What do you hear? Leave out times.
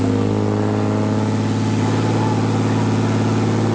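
Lifted pickup truck's engine held at steady revs: a loud, even exhaust drone that does not rise or fall.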